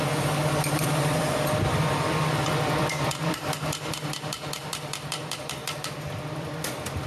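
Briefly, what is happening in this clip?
Steady mechanical hum.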